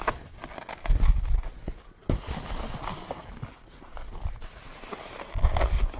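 Clusters of inflated latex balloons handled and pushed onto a balloon column pole: rubbing and knocking, with two heavier thudding stretches, about half a second in and near the end.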